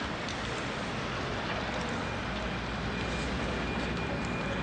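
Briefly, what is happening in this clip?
Street traffic noise.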